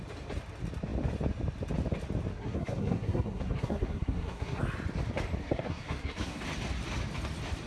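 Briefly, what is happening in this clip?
Nilgiri Mountain Railway toy train running on its metre-gauge track: a steady rumble of the moving carriages with clickety-clack of the wheels over the rail joints.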